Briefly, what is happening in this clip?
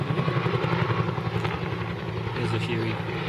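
Bell UH-1 'Huey' helicopter in flight, its two-blade main rotor beating steadily over the turbine. The sound shifts slowly in pitch as the helicopter moves across the sky.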